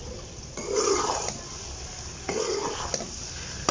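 Perforated metal spoon stirring a chicken and vegetable stir-fry in a metal pot: two scraping strokes, a sharp clink near the end, over a faint steady sizzle.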